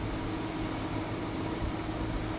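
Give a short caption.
Steady mechanical drone: a low, uneven rumble under a steady hum and a hiss.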